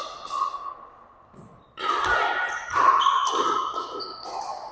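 Pickleball paddles striking the plastic ball and the ball bouncing on the hardwood gym floor: a few sharp pops with ringing echo in a large gymnasium, and faint voices from the surrounding courts.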